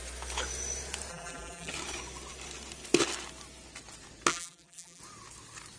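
Plastic tub knocking against concrete as it is hauled up out of a drain and set down: a sharp knock about three seconds in and a smaller one about a second later, over low rumbling handling noise.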